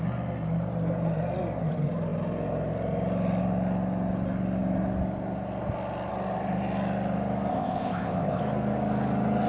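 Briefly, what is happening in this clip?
BPM 8000 cc V8 engine of a three-point racing hydroplane running hard at speed.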